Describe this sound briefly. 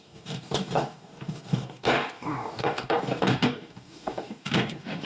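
Handling noises of an LED light fixture being fitted against a wooden cabinet.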